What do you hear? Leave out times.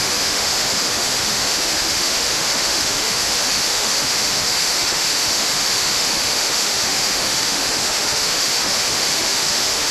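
Clone-class go-kart at speed, heard from an onboard camera: a loud, steady rush of wind and engine noise that overloads the microphone, with no distinct engine note standing out.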